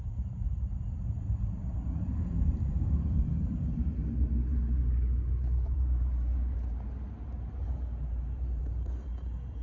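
1998 Rheem Corsaire outdoor air-conditioner units running with a steady low hum from the compressor and condenser fan, louder for a few seconds in the middle.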